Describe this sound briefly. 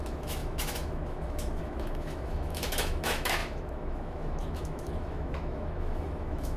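Airsoft BBs being pressed by hand, one at a time, into a WE 1911 MEU gas pistol magazine: irregular small clicks.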